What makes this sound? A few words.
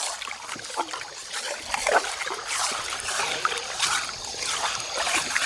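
boat splashing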